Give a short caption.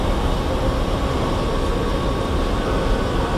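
Steady low drone of a large machine shop hall, the hum of ventilation and machinery, with a few faint steady hum tones over it.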